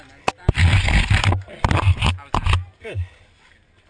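Loud rustling and scraping of climbing harness gear being handled close to the microphone, with two sharp clicks about half a second in, as a gloved hand works at the chest karabiner.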